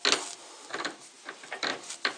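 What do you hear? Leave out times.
Steel workpiece being worked onto the lathe spindle's polished register, a tight metal-on-metal fit.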